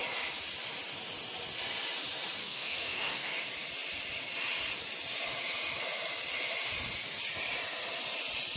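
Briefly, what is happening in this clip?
Compressed-air blow gun hissing steadily as it blasts loosened baked-on oil debris out of an open cylinder head around the camshafts.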